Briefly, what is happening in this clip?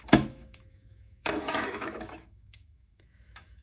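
Handling noises from sewing and paper-craft materials on a work table.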